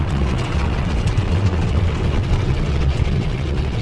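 Tunnel car wash heard from inside the car's cabin: a steady rumble and wash of spinning cloth wraps scrubbing the foamed body while soap solution sprays over it.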